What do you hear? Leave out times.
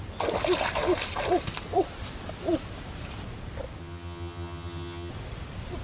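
Short pitched animal calls repeating at irregular intervals.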